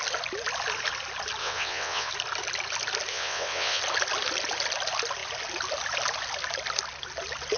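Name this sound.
running water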